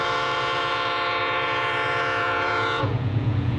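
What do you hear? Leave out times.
A diesel-hauled freight train, led by SSR locomotive 44206, approaches with a steady low engine drone.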